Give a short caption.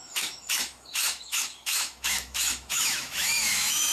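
Cordless Makita drill-driver driving a screw through the door sill: a string of short trigger pulses.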